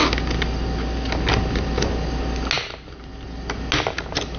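Plastic screen bezel of an ASUS Eee PC netbook being pried off with a screwdriver: a string of sharp clicks and snaps as its plastic clips let go, the loudest about two-thirds of the way in and several quick ones near the end.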